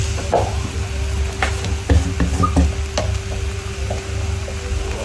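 Mashed potato and onion frying gently in oil in a clay kadai: a faint sizzle with a few scattered sharp clicks and pops, over a steady low hum.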